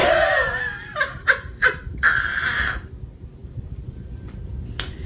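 A woman's voice making a few short wordless sounds in the first half, over a steady low room hum, with a single sharp click later on.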